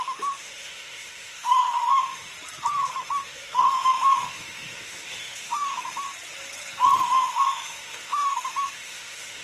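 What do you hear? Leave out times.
Local-type zebra dove (perkutut) cooing.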